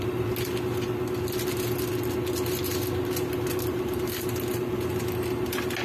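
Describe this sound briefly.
Light crinkles and ticks of a seasoning sachet being handled as its granules are sprinkled over raw meat in a pan, over a steady low hum.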